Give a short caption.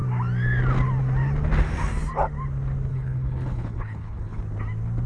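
Car engine running as the vehicle pulls away.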